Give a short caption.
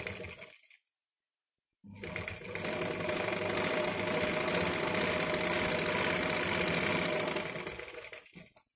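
Sewing machine stitching through fabric in two runs.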